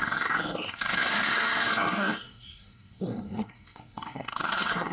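Puppy growling over a scrap of food at another puppy, in two long, steady growls, then a pause of about a second with a few short growls before it builds again near the end.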